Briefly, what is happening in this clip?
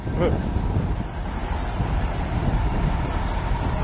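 Street traffic passing close by, a steady rumble of car engines and tyres on the road.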